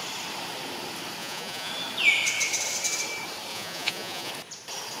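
A single high-pitched animal call about two seconds in, sliding down quickly and then held level for about a second, over faint outdoor background hiss.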